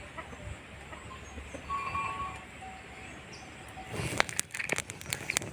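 Open-air ambience with a low wind rumble and a few faint bird calls. From about four seconds in, the dry sticks of a freshly lit wood fire crackle and snap in quick, sharp clicks.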